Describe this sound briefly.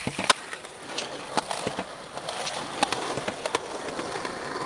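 Skateboard wheels rolling on concrete, broken by many sharp clacks of tail pops and landings and scraping grinds on ledges.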